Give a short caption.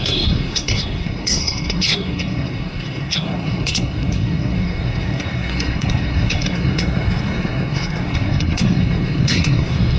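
Metal parts of a satellite dish mount clinking and knocking together as the feed arm is fitted into its bracket and bolted.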